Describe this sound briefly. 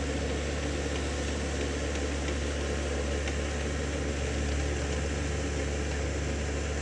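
Small farm tractor's engine running at a steady pace as it pulls an implement through a flooded rice paddy: an even low drone.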